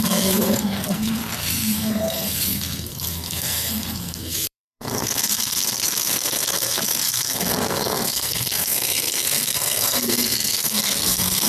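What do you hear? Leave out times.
Garden hose spraying water onto plants and leaves to wash off volcanic ash.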